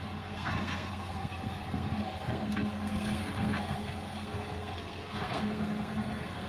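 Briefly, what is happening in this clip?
Hitachi hydraulic excavator's diesel engine running steadily under load while it loads earth into a steel dump-truck bed.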